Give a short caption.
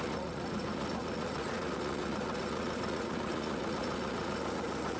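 Ford 861 tractor's diesel engine idling steadily.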